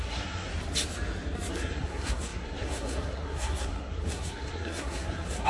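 Large-store background: a steady low hum with indistinct voices and scattered faint ticks and clicks.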